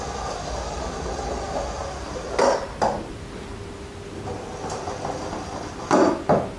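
Two pairs of short, sharp knocks, the second pair a little over three seconds after the first, over a faint steady hum.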